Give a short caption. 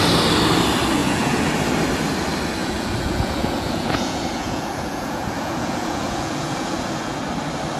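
Double-deck passenger train running past below, a steady rumble of wheels on the rails.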